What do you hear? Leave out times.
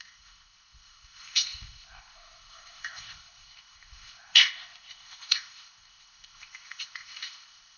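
Garden rake scratching over dry leaves and grass in repeated strokes, with a few sharp knocks of material being handled.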